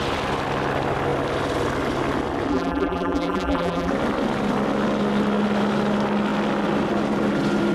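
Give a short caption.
Helicopter lifting off and climbing away overhead, its rotor and engine running steadily.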